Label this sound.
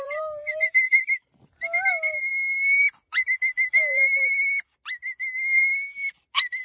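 dog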